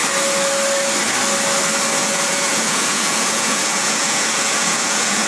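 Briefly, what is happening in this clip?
Heavy-duty canister shop vacuum running steadily as its floor nozzle sucks sand out of a carpet.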